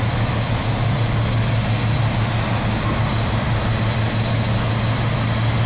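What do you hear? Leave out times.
Boeing 767-300F freighter's twin General Electric CF6-80C2 turbofans running at taxi power: a steady deep rumble under an even jet rush, with a faint high whine.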